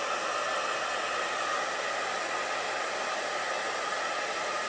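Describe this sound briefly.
Handheld hair dryer running steadily, blowing air onto wet acrylic paint on a canvas to spread it into a bloom. Its rushing sound shifts in tone a little now and then as it is moved over the canvas.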